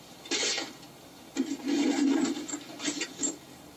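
Rummaging through plastic paint cases: a short rustle about half a second in, then a longer stretch of rustling with small knocks and clicks as cases are handled.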